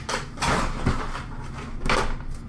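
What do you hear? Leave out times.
Plastic wrap and foil hockey card packs crinkling and tearing as an Upper Deck collector's tin is unwrapped and emptied, with scattered sharp clicks and knocks of the metal tin and packs being handled.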